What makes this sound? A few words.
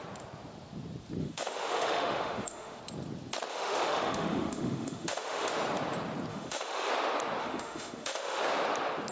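pistol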